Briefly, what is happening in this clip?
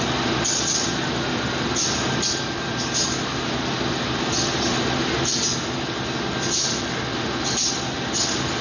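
CC 203 diesel-electric locomotive idling steadily at a standstill, its engine giving a low, even hum.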